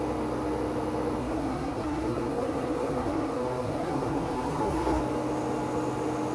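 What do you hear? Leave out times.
Menzi Muck walking excavator and its hydraulic flail mower running steadily, a constant hum over a steady mechanical noise. A few short sharp knocks stand out now and then.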